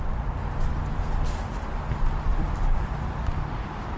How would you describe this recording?
It was recorded at the university parking. We can hear at the beginning how someone closes the door of a car, the sound of traffic present throughout the recording and also other sounds like voices of people talking and the sound of stepping on the leaves since it was recorded on autumn and there were lots of fallen leaves. Recorded with a Zoom H4n.